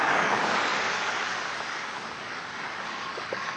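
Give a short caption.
Freight cars of a coal train rolling past.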